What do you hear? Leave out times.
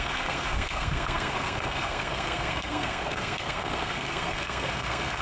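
Steady outdoor rushing noise with low wind bumps on the microphone, and a handful of sharp clicks from a handheld lighter being struck over a wood-burning rocket stove.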